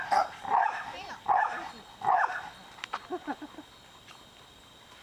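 A pit bull barking four times in quick succession, then a few fainter short sounds.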